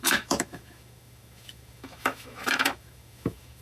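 A jar lid being pulled off, two sharp clicks close together, followed by a short rustle of handling and a single light tap near the end.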